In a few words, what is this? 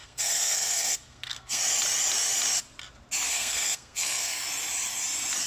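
aerosol spray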